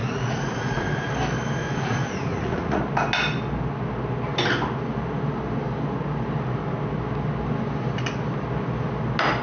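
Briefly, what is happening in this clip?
Pots, pans and utensils knocking and clinking on a stainless-steel stove and counter: several sharp knocks spread out, over a steady background hum.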